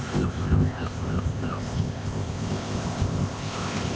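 Wind buffeting the microphone with a steady low rumble, and a quick run of short high calls in the first two seconds.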